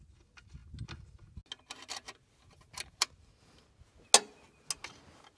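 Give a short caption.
Irregular light clicks and metallic clinks of tools and parts being handled.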